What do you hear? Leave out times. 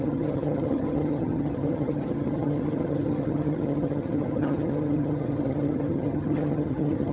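An electric hot-water dispenser running as it fills a mug: a loud, steady machine hum over a rush of water.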